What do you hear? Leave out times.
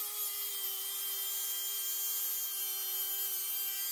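Dremel rotary tool spinning up and cutting through rubber marine exhaust hose to trim it to fit, a high steady whine with a harsh grinding hiss.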